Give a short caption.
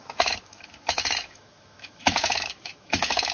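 Small diecast metal model car being rolled to and fro on a cutting mat: five short runs of fast rattling clicks from its wheels and axles.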